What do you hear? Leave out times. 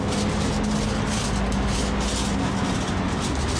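Thin black plastic carrier bag rustling and crinkling in short bursts as it is opened and a wrapped toast is packed into it, over a steady low hum.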